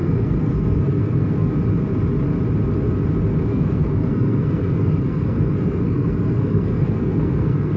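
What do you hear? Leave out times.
Steady in-flight cabin noise of an Airbus A220-300, heard from a window seat over the wing: a deep, even rumble of its Pratt & Whitney PW1500G geared turbofans and rushing air, with a faint steady hum on top.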